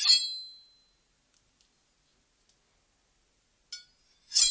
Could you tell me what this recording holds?
Sharpening a knife
Recorded with zoom H4N
sharpening, blade, kitchen